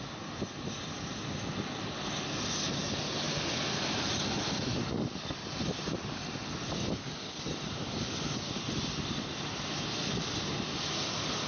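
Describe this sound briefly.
A Boeing 737's twin jet engines running at low taxi power close by, a steady low rumble with gusty surges of noise as the plane lines up for takeoff.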